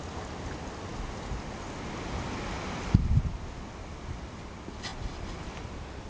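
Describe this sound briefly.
Wind buffeting the camera's microphone.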